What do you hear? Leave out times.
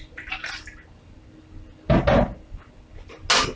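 Kitchen handling sounds: two brief splashing rushes of water.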